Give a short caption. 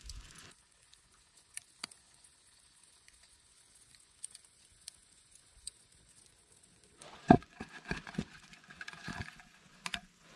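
Wood campfire crackling with scattered sharp pops under a grill grate of cooking fish and tortillas, with faint sizzling.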